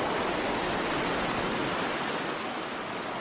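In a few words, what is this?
water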